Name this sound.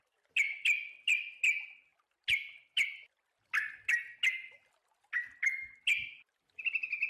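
bulbul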